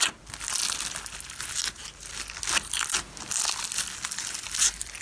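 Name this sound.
slime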